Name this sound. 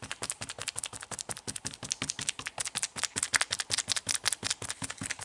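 paint brush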